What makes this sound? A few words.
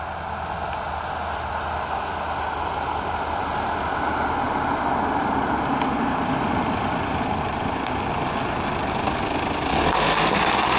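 car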